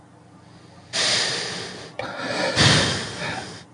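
A person breathing audibly close to the microphone: a short breath about a second in, then a longer one that fades out just before the end.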